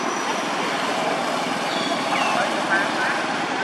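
Steady outdoor background noise with a few faint, short high chirps scattered through it.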